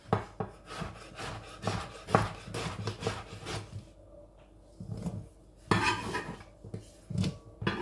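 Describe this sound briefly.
Kitchen knife cutting peeled mango on a wooden cutting board.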